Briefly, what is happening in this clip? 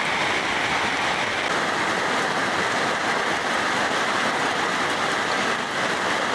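Heavy rain falling steadily on a street, a dense even hiss of water.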